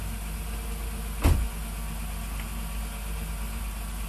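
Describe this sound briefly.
Nissan Pathfinder's 3.5-litre V6 idling steadily, heard at the rear near the exhaust.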